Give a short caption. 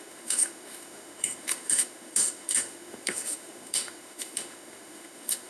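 A metal fork clicking and scraping against a plate in short, irregular taps while food is picked up.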